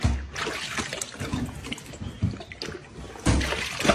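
A large dog lapping water from a steel bowl, quick irregular sloppy laps that slosh and splash the water. Two dull thumps come through, one just after the start and one near the end.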